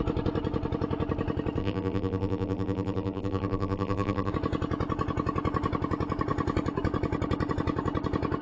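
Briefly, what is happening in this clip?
A small engine running steadily at an unchanging speed, with an even, fast firing beat and no revving.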